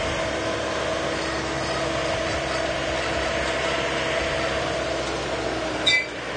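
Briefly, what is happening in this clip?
Tourist road train running steadily with a constant motor hum and rumble, heard from a passenger wagon.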